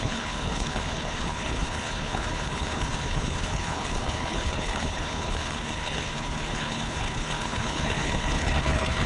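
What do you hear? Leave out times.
Model airplane's motor and propeller running steadily in flight, heard through the onboard camera with rushing air.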